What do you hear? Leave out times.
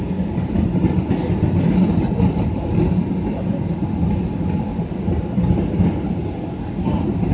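Jet airliner cabin noise during the approach to landing, heard from inside the cabin: a steady rumble of airflow and engines, with a faint whine that sinks slightly in pitch.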